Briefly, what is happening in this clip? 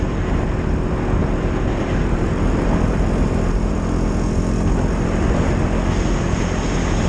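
ATV engine running steadily at riding speed.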